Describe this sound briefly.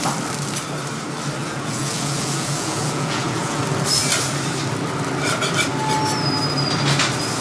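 Busy restaurant kitchen noise: a steady low hum under a constant hiss.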